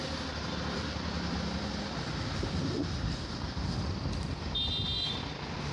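Steady road-traffic noise with a short, high-pitched beep about four and a half seconds in.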